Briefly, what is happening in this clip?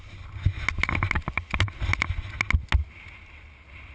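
Wind buffeting the microphone in a steady rush with low rumble.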